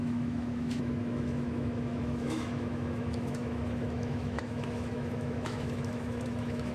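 Steady mechanical hum with one constant low tone, with a few light clicks and knocks.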